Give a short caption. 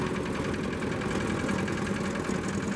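Lister single-cylinder diesel engines on Benford cement mixers, cold-started. A quieter steady hum with a few clicks comes first.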